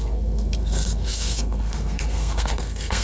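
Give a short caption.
Paper and thin plastic rustling and crinkling as hands handle a junk journal: cards slid out of paper pockets and a small clear plastic bag of embellishments picked up, with irregular soft rustles and a few sharper crackles.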